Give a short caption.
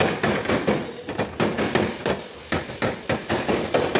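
Hammer blows on the damaged sheet-metal rear panel of a Lexus LS 460 L, knocking out the crushed bodywork. They come in fast runs of strikes, broken by slower single blows and short pauses.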